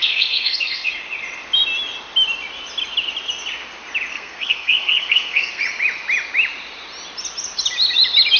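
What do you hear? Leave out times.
Several small birds singing and twittering in an almost unbroken chorus of high, quick chirps and rapid trills that overlap one another, over faint outdoor background hiss.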